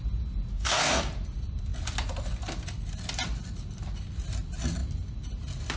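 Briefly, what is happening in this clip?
Straightedge scraping across the rim of a metal Proctor mold, shaving excess compacted soil off the top in repeated short strokes.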